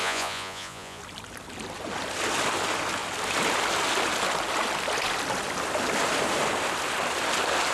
Cor Président John Fitzgerald Kennedy, Marseille, France - Marseille - Plage du Prophète
Marseille
Plage du prophète
Ambiance du matin à l'heure de l'ouverture des activités nautiques
21 August 2019, 09:30